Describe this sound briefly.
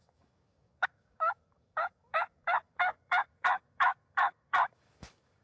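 Hen turkey yelps made by a hunter on a turkey call: a few notes, a brief pause.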